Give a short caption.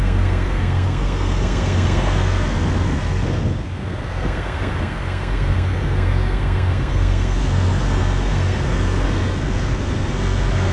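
Steady low hum of idling vehicle engines mixed with wind rumbling on the microphone, with brief lulls now and then.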